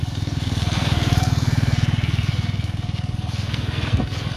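A tractor engine running close by with an even, fast chugging, growing louder toward the middle and easing off a little after. A single sharp knock sounds near the end.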